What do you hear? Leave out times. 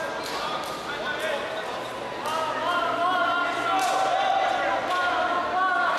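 Several people shouting and calling out over one another in an echoing sports hall, with a few sharp claps or knocks among the voices.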